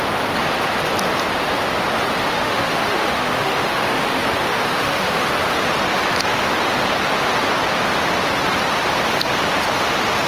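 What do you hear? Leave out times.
Steady rush of high river water pouring over and around a temporary cofferdam, an unbroken wash of noise.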